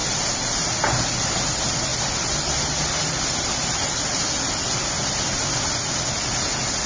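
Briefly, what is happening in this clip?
Automatic gantry car wash running: rotating brushes scrubbing a car while water sprays, a loud, steady hiss and rush.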